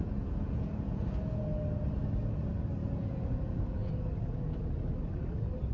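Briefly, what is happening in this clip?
City bus engine and drivetrain running under way, heard from inside the passenger cabin as a steady low rumble, with a fainter whine that rises and falls in pitch as the bus speeds up and slows.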